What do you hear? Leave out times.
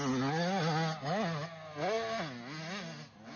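Small youth dirt bike engine revving up and down again and again as the rider works the throttle.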